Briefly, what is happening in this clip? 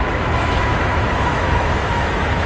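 Airbus A320's jet engines on the landing roll just after touchdown.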